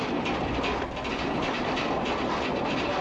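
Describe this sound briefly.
A house shaking in an earthquake: a continuous low rumble with a dense, rapid rattle and clatter of the room's contents.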